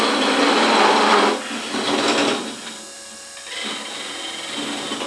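Wood lathe running with something pressed against the spinning wooden workpiece: a rough scraping and rubbing that is loudest for the first second and a half, then quieter.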